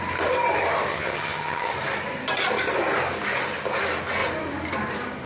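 Metal spatula stirring chicken pieces through thick masala in a metal pot, scraping against the pot, with two sharp clinks: one about halfway through and one near the end.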